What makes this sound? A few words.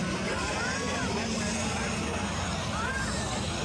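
engine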